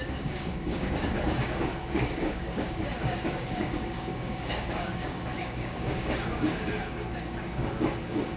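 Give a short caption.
Taiwan Railways EMU700-series electric commuter train heard from inside the car: steady motor hum and wheel rumble with clicks over rail joints as it runs into a station.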